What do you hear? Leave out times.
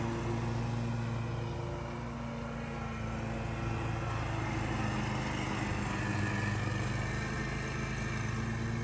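Riding lawn mower's engine running steadily with a continuous hum.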